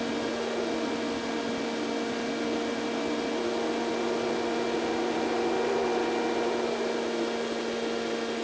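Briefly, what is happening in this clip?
Electric motor and propeller of an FPV model plane in flight, picked up by an onboard microphone: a steady whine with rushing, wavering wind noise over the airframe.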